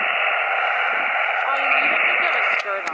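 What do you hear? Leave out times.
Yaesu FT-817ND portable transceiver's speaker playing 20-meter single-sideband reception: a steady hiss of band noise with the voices of distant stations coming through it.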